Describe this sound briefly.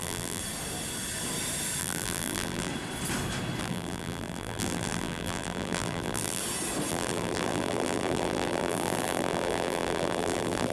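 Loaded container flat wagons of a freight train rolling past at close range.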